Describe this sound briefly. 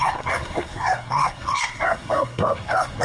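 A litter of 16-day-old Basset Hound puppies whimpering and squeaking.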